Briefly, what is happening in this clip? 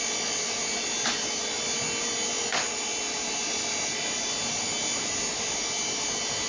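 VAX 4000-100A minicomputer running: a steady whir of its cooling fans and spinning RF36 disk drive, with several pitched whines held on top.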